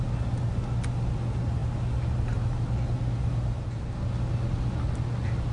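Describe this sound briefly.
A steady low hum, with faint, scattered small clicks and rustles from fingers handling a phone's circuit board at the power button.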